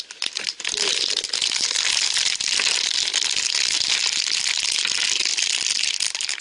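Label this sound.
plastic bag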